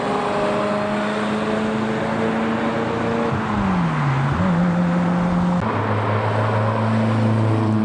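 Ferrari F355's V8 engine passing at steady revs, its pitch falling away about three and a half seconds in. About five and a half seconds in, a second sports car, a TVR, comes through with a deeper, steady engine note.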